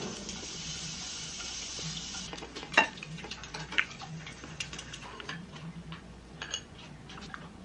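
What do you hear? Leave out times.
Wooden spoon clicking and scraping against a ceramic plate a few times while eating.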